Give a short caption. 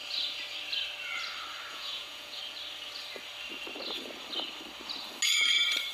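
Steel pitching horseshoes clanking against a metal stake and against each other.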